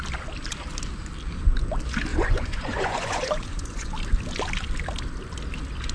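Water splashing and trickling in irregular bursts, busiest from about one and a half to three and a half seconds in, with scattered small clicks.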